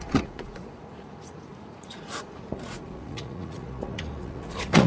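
A pickup truck's engine idling with a low steady hum that comes in about halfway, with a few soft knocks and a louder thump near the end.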